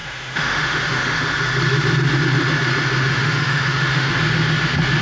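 A 2019 Dodge Charger SXT's V6 engine idling steadily, starting abruptly about half a second in, with a light knock about five seconds in.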